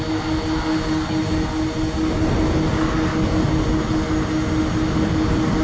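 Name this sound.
model airplane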